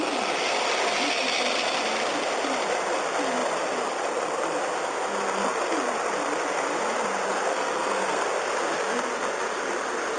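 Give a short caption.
Model railway trains running on the layout's track: a steady rolling rush of wheels on rail and motor noise.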